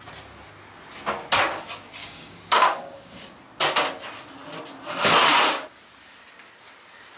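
Metal stepladder clanking and knocking as it is carried in and set up, several separate clunks followed by a louder, longer scrape or rattle about three-quarters of the way through.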